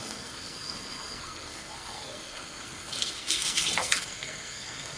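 A burst of rustling lasting about a second, starting about three seconds in, as a mesh net is pulled down and handled. Underneath is a faint, steady background hiss.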